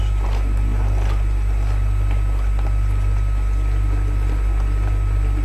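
Water swirling down in a vortex from one large bottle into another through a homemade connector of two glued-together caps, faint under a steady low hum.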